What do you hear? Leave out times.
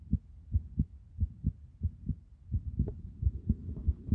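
Human heartbeat picked up close against the chest.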